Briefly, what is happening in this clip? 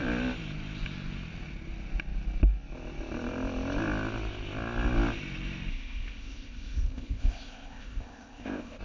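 Husqvarna TC250R motocross bike's engine revving up and falling back again and again as it is ridden hard around a dirt track.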